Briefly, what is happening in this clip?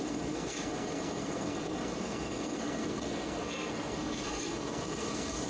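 Steady low roar of commercial kitchen equipment running.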